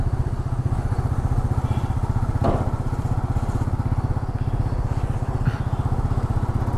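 Royal Enfield Meteor 350's single-cylinder engine running steadily while the motorcycle is ridden, a low, even beat, with a brief faint click about two seconds in.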